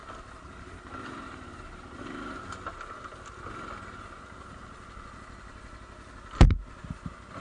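ATV engine running at low speed with a steady hum and rumble, and one sharp, loud thump about six and a half seconds in, followed by a few lighter knocks.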